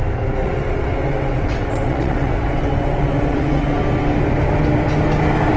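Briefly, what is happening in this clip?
Seibu 2000 series electric train accelerating, heard from on board.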